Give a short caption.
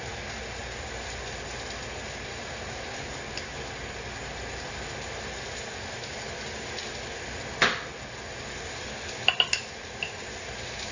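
Steady hiss of food cooking on the stove, with a few sharp clinks of kitchen scissors and utensils against ceramic bowls.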